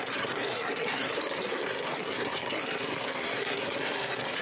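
Stump grinder's single-cylinder petrol engine running steadily under load while its 14-inch cutting wheel grinds into a tree stump.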